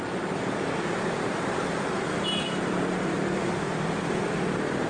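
Diesel locomotive running light toward the listener, a steady engine drone, mixed with road traffic noise. A brief high chirp sounds about halfway through.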